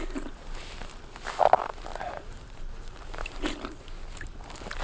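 A man drinking icy water scooped by hand from a hole in river ice: several short sips at his cupped hand, with water dripping off his fingers and small crunches of snow.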